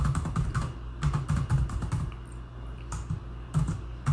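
Computer keyboard typing: quick runs of keystrokes in irregular bursts.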